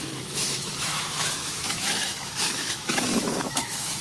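Dry leaf litter rustling and crackling in irregular bursts as monkeys shift about on it, with a louder rustle about two and a half seconds in.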